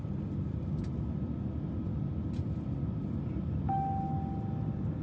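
Steady, deep cabin roar of an Airbus A350 in flight, its Rolls-Royce Trent XWB engines and airflow heard from inside the passenger cabin. About three and a half seconds in, a single steady tone sounds for about a second.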